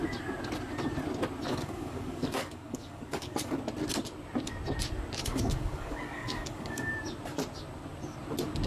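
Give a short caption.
Plastic mahjong tiles clicking against each other and the table as they are drawn from the wall and set down, in irregular single clicks over a steady low hum.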